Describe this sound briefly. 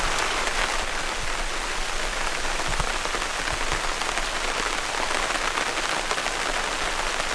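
Heavy rain pouring down.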